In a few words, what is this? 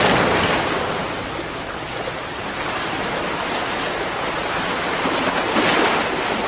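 ocean waves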